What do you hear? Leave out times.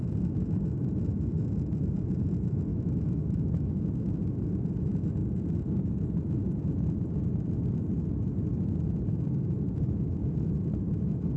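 Airliner's jet engines heard from inside the cabin, spooling up to takeoff power.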